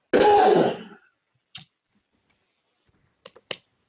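A single loud cough, followed by a few faint clicks.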